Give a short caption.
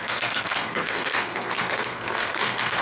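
Metallic gift-wrap paper crinkling and rustling as it is folded and tucked in by hand, in a run of irregular crackles.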